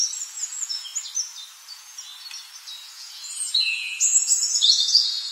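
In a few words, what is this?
bird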